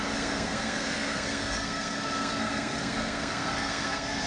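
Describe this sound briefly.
Log sawmill machine running and sawing a log lengthwise: a steady mechanical hum with a constant drone that does not let up.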